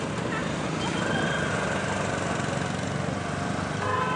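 Road traffic with motor vehicle engines running steadily, and a vehicle horn sounding briefly near the end.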